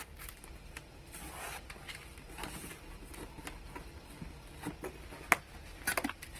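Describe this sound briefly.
Hands opening a taped cardboard shipping box: packing tape peeling and tearing away, cardboard scraping, and the flaps being folded open. There are a few longer stretches of tearing and scraping.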